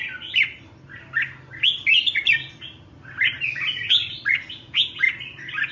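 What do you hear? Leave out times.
Red-whiskered bulbul singing.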